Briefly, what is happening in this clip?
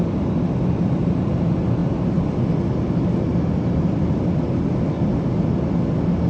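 Steady cabin noise inside a Boeing 737-900ER in flight: a low, even rush of airflow and CFM56-7B engine noise, heard from a seat over the right wing.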